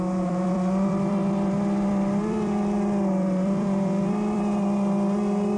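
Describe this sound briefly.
FPV quadcopter's brushless motors and propellers whining loudly, the pitch stepping and wavering up and down as the throttle changes.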